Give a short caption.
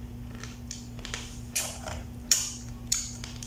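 Cooked blue swimming crab being picked apart and eaten: irregular sharp cracks and clicks of crab shell breaking, with chewing, over a faint steady hum.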